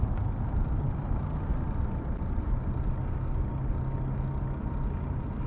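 Wind rushing over the microphone and tyre noise from an electric bike riding steadily over asphalt, with a thin steady whine throughout.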